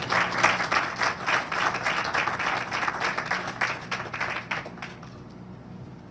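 Audience applauding, dense clapping that thins out and dies away about four and a half seconds in.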